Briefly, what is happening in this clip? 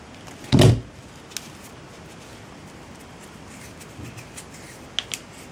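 Small handling noises of craft materials and tools on a work table.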